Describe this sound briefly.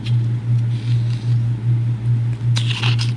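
A small paper leaflet being handled and folded.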